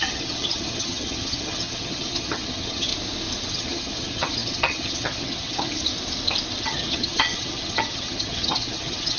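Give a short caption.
A few clinks of a utensil against a pan.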